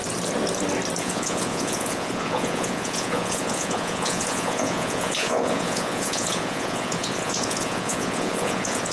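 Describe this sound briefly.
Kitchen tap running steadily into a sink as bee balm leaves are rinsed under the stream, with a handful of short, louder knocks or splashes scattered through.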